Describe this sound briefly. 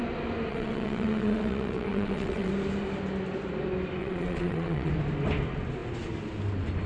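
Vagonmash 81-series metro train braking into a station, heard from inside the car: its motor whine falls steadily in pitch as it slows.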